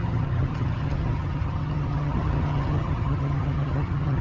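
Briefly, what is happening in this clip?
Car engine and road noise heard from inside a moving car.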